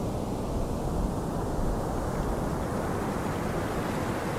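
Steady rushing noise of wind and surf, heaviest in the low end and with no tones in it, growing a little brighter about halfway through.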